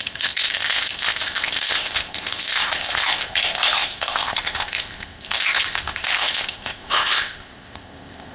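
Foil wrapper of a Magic: The Gathering Commander Legends Collector Booster pack being torn open and crinkled by hand: a dense run of sharp crackling that stops about seven seconds in.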